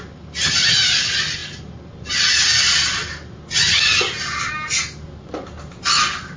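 RC car steering servo whirring in repeated bursts about a second long as it turns the front wheels back and forth.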